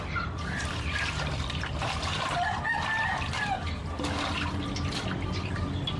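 Water splashing and dripping as leafy greens are swished and rinsed by hand in a metal basin, with a rooster crowing about two seconds in.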